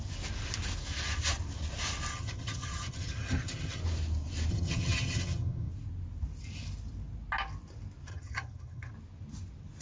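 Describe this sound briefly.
Drain plug being screwed back into the steel oil sump.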